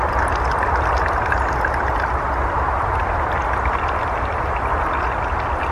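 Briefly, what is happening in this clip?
Liquid fuel poured from a bottle into a Trangia spirit burner, over a steady rushing background noise.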